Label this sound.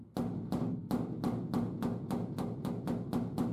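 body hammer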